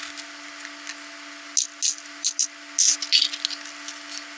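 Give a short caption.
Small plastic twisty-puzzle kit parts clicking against a hard surface as they are handled and counted.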